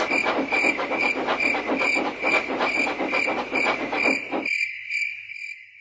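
Crickets chirping in a steady, even rhythm of about two chirps a second, fading out about four and a half seconds in.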